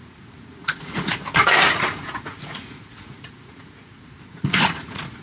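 Hard plastic toy dinosaur figures clattering and knocking onto a tabletop as an armful of them is set down. The loudest clatter comes about half a second in, with another brief knock near the end.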